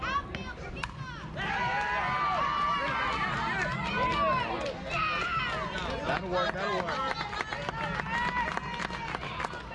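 A softball bat hits the ball with a single sharp crack about half a second in. Right after, spectators shout and cheer over one another, with clapping in the second half.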